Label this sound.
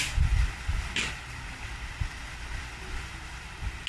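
wind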